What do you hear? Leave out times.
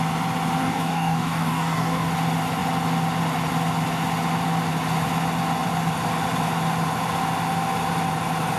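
John Deere T560 combine harvester running steadily under load while cutting winter barley: a constant engine and threshing drone with a steady whine over it.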